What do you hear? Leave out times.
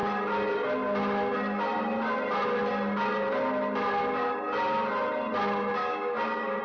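A Bolognese-style 'quarto' of four medium-weight bronze church bells, hung in a wooden frame, rung in a 'doppio', heard close up inside the belfry: strokes follow one another quickly and their tones overlap into a dense, continuous ringing that slowly gets a little quieter. The ringer describes the bells as of quite poor quality.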